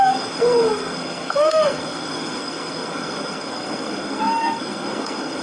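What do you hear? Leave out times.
Infant macaque cooing: five short, clear calls that each rise and fall in pitch.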